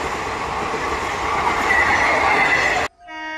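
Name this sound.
train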